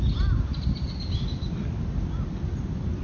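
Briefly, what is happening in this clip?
Birds calling.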